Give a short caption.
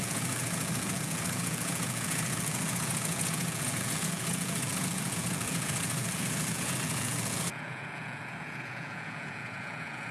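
Restored 1950s oil-fired Steamaster steam cleaner running with a steady low hum from its burner fan and pump, while high-pressure steam hisses from a hand-held wand nozzle.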